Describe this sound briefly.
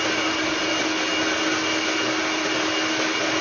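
Hand-held hair dryer running steadily, a blowing whoosh with a steady hum.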